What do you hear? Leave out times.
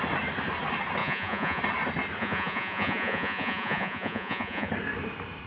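A WAP5 electric locomotive and its passenger coaches pass at speed.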